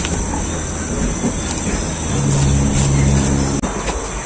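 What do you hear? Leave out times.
Steady high chirring of insects.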